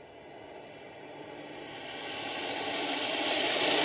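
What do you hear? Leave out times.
Henglong radio-controlled T-72 model tank driving, a steady mechanical running noise from its drive.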